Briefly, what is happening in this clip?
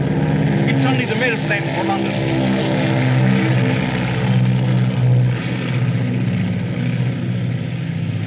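Propeller aircraft engines droning steadily overhead.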